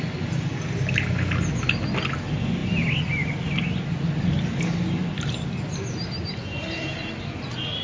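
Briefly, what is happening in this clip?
Birds chirping in a few short bursts of calls over a steady low background rumble, with a few light clicks and knocks.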